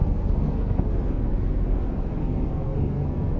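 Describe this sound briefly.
Steady tyre and wind noise inside the cabin of a Tesla electric car at highway speed, a low rumble with no engine note.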